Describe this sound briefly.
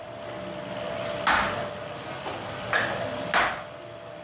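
Five sharp knocks or thumps at uneven intervals, over a faint steady tone.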